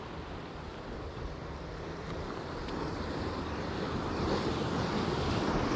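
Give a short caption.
Ocean surf washing against the jetty's rocks, with wind buffeting the microphone.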